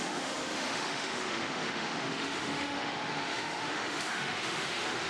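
Several race-car engines running at speed around the oval, a steady loud engine drone.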